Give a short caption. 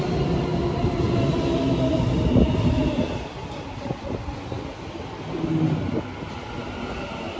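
Sydney Trains double-deck electric train running in alongside the platform, with a steady rumble of wheels on rail and a motor whine.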